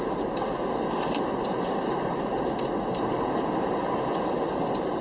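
Steady road and tyre noise inside a moving car's cabin on a snowy highway, with one sharp click about one and a half seconds in and a few faint ticks.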